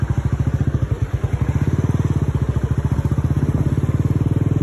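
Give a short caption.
Royal Enfield Bullet 350 single-cylinder motorcycle engine running steadily under way, with a fast even pulsing.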